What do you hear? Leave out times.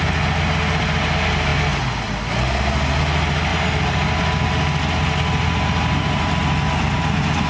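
Crawler bulldozer's diesel engine running steadily as the machine pushes mud with its blade.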